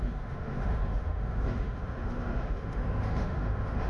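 Kanto Railway diesel railcar running along the line, heard from inside the car: a steady low rumble of engine and wheels on the rails.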